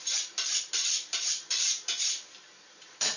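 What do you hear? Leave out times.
Chef's knife slicing a carrot into thin sticks on a plastic cutting board.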